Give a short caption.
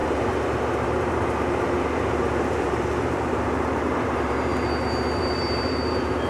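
Loram rail grinder train passing close, a loud steady rumble of its running machinery and rolling cars.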